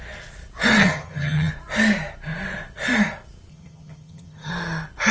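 A man's voice making breathy huffing and puffing sounds, as if panting from running: five short huffs about half a second apart, then two more near the end.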